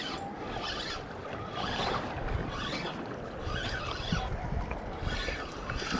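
Small waves lapping and wind on the microphone, with a Daiwa BG4000 spinning reel being cranked steadily as a small fish is reeled in.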